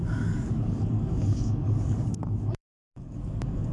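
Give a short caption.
Steady low rumble of a moving car heard from inside the cabin: engine and tyre noise while driving on a highway.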